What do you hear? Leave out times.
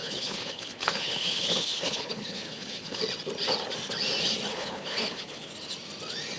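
Electric R/C monster trucks racing on dirt: a high-pitched motor and gear whine that rises and falls with the throttle, with sharp knocks now and then.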